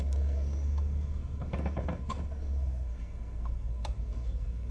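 A steady low rumble that weakens after about halfway, with a few small clicks and scrapes of hand tools cutting and prying a rubber foot pocket off a carbon fibre fin blade.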